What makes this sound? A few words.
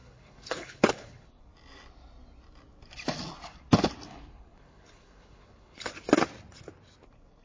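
skateboard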